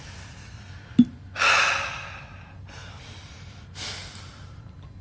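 A man breathing heavily. A short click comes about a second in, then one loud breath, followed by two fainter breaths.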